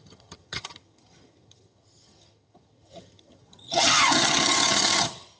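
Cordless drill/driver running for about a second and a half near the end, driving a screw through a metal drawer runner into a melamine drawer side. Before it come a few light clicks and one sharper knock as the runner and screw are handled.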